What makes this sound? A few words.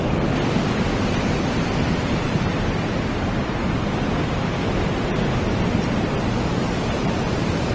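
wind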